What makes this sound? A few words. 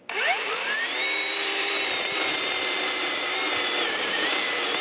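chainsaw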